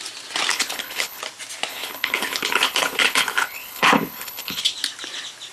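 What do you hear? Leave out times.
Hands handling a clear plastic jar-shaped toy package, crinkling and scraping the plastic while twisting off its plastic screw lid, with the attached paper tags rustling.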